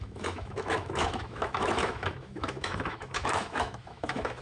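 Articulated plastic fingers of a Hasbro Marvel Legends Infinity Gauntlet clicking and rattling as they are worked by hand, with the finger lock engaged: a rapid, irregular run of clicks.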